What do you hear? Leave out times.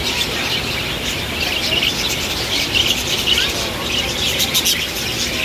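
A flock of budgerigars chattering and warbling in a dense, continuous twitter, with scattered sharp clicks.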